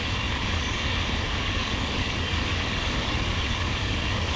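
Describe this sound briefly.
Freefall wind rushing over a camera microphone, a loud, steady roar.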